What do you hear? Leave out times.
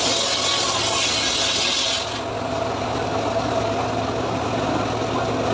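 Engine-driven homemade circular-saw sawmill ripping a teak log lengthwise.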